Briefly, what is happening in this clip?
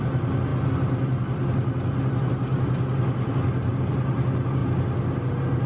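John Deere 9870 STS combine's diesel engine running steadily at close range, a loud even drone.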